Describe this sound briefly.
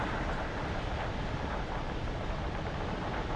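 Steady engine and road noise heard inside a lorry's cab while cruising at motorway speed.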